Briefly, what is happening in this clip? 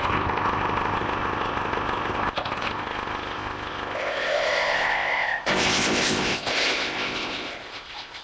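Tractor engine running steadily.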